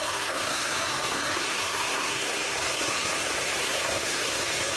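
Electric hand mixer running steadily, its beaters whipping cream in a bowl.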